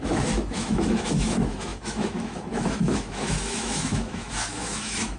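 Large cardboard box being tipped and handled, with irregular rubbing and scraping of cardboard.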